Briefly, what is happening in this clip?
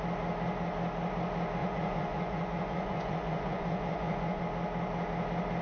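EMD F-unit diesel locomotives idling steadily, their two-stroke 567 V16 engines giving an even, unchanging drone, with a couple of sharp clicks.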